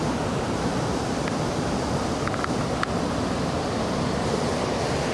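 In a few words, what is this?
river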